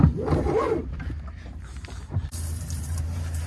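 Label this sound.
hose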